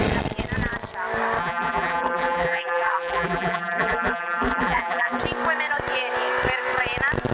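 Renault Clio Williams rally car's 2.0-litre four-cylinder engine heard from inside the cabin under full throttle. It dips briefly about half a second in as the car shifts up from fourth to fifth, then pulls on at high revs with its pitch slowly rising.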